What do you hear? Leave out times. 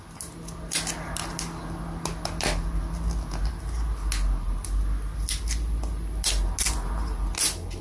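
Plastic shrink wrap and a sticker label being peeled and torn off a hard plastic surprise-egg capsule, making scattered crackles and sharp snaps.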